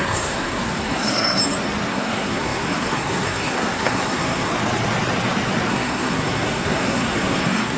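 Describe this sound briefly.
Steady city street traffic noise from cars and buses.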